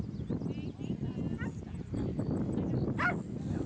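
A horse moving over the cross-country course with a steady low rumble of hooves and ground noise, and two short yelps near the end, about a second apart.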